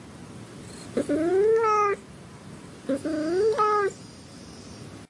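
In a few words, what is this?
cat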